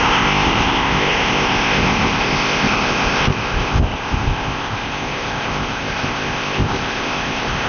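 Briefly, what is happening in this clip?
Strong, gusty wind buffeting the microphone.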